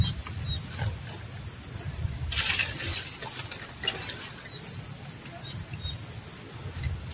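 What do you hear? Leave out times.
Insects calling in a steady high-pitched drone.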